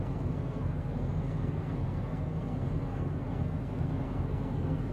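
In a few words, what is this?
boat engine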